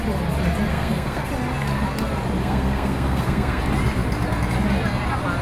Minsheng Rd., 羅東鎮集祥里 - Night Market
walking in the Night Market, Traffic Sound